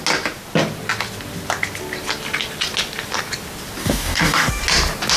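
Small hard plastic clicks and taps as action-camera batteries and their little plastic battery cases are handled and set into the foam of a hard case, with a few louder clacks near the end.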